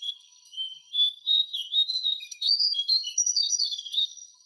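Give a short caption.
A jongkangan songbird singing.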